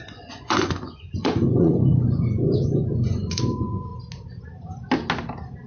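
Hand tools knocking and clicking against a wooden workbench as they are picked up and put down. A few sharp knocks, the loudest just under half a second in, with rustling handling noise between them.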